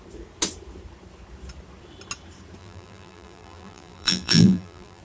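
Metal spoon clinking against a glass bowl while spooning gram flour into it: a few light clinks, with the two loudest close together near the end, the second carrying a dull knock.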